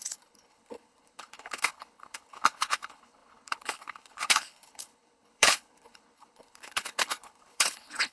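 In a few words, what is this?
rivet tool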